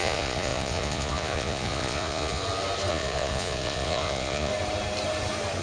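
Outdoor town street sound with a motor vehicle engine running steadily nearby.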